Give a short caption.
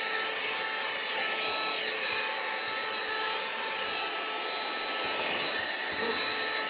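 Ryobi One+ cordless vacuum switching on and running steadily with a high whine, vacuuming carpet.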